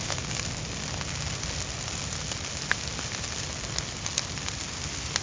Machar municipal landfill, Canada - Refuse pile burning
Huge bonfire of wood scraps and brush burning aggressively in the middle of the landfill clearing. Gulls and crows heard toward the end. Zoom H2n with EQ and levels postprocessing. Some wind.